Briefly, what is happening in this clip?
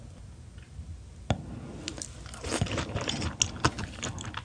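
Close-miked chewing of steamed yellow stingray.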